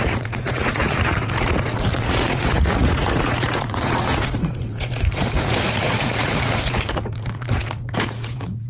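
Plastic poly mailer crinkling and rustling as a hand works it open and reaches inside, in irregular bursts that ease off about four and a half seconds in and again near the end.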